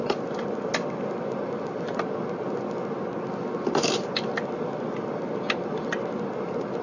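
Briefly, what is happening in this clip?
A measuring cup knocking and scraping against a slow cooker's crock and the serving bowls as thick tomato sauce is ladled out, in scattered sharp clinks.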